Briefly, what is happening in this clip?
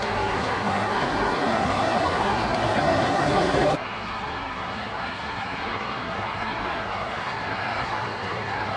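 John Deere 7R.330 tractor's six-cylinder diesel engine running steadily under load, pulling a Krone HDP2 large square baler that is baling straw.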